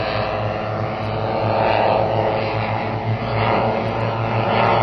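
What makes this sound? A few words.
model airplane engine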